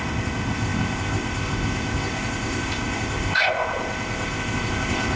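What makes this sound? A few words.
rail grinder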